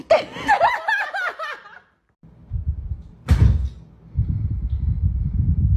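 A cat meowing in quick, wavering cries for about two seconds. Then a single sharp knock, followed by a low rumble.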